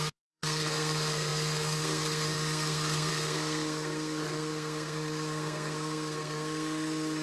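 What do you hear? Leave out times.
Electric countertop blender running steadily, its motor hum blending a milk mixture in a glass jar.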